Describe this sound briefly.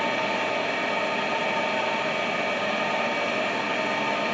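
Chevalier FCL-2480 CNC flat-bed lathe running under power, a steady mechanical hum of spindle and drive made of several steady tones.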